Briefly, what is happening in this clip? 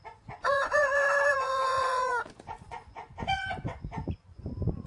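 Farm animals calling in turn.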